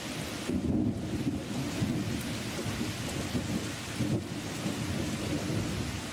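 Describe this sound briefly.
Heavy rain pouring down steadily onto pavement and trees.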